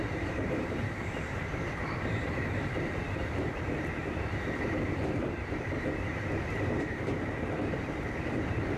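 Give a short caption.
Running noise heard from inside a JR East E531 series electric train at speed: a steady rumble of wheels on rail with a steady high whine over it, and now and then a faint clack over the track.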